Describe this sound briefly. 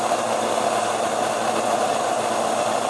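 Electric countertop grain mill, a Mockmill, running steadily as it grinds wheat into flour, with a stand mixer kneading dough underneath. A loud, even motor drone that does not change.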